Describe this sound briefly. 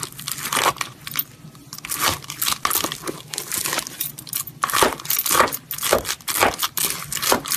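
Metal spoon scooping and pressing through clear slime packed with beads, giving dense, irregular crunchy clicks and crackles, with a few short pauses.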